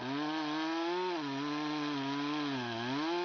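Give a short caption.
Stock Stihl MS 260 two-stroke chainsaw, with its factory muffler and spark-arrestor screen, running at full throttle and cutting through a hardwood log.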